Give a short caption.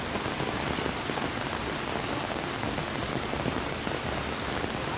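Heavy rain falling steadily, a dense, even noise that does not let up.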